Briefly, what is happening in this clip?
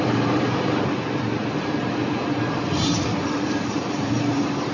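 Cast stretch film production line running.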